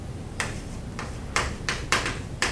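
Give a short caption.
Chalk writing on a chalkboard.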